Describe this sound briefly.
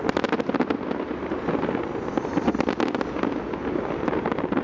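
Aerial fireworks display: a dense, continuous crackle of many bursting shells, with sharper bangs scattered all through.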